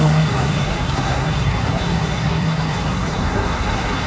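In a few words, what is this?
truck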